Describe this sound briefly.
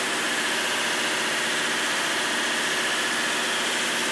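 Large Champion Advantage two-stage reciprocating air compressor running loudly and steadily.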